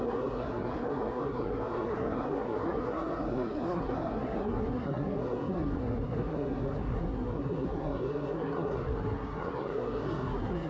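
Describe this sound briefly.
Steady rolling noise of a Surly Moonlander fat bike's wide tyres on pavement, mixed with wind on the handlebar microphone and passing car traffic.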